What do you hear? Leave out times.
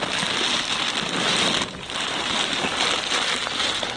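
Feed sack rustling and crinkling as it is lifted and carried.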